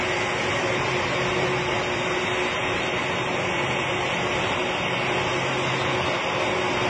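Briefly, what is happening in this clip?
Boeing 747's jet engines running at idle as the airliner taxis in to a stop: a steady loud whine and rush.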